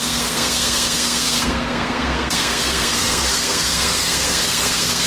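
Water hissing from a hose's shampoo-sprayer nozzle onto a wet, soapy dog and the stainless-steel tub, with a brief break about one and a half seconds in. A steady motor hum runs underneath.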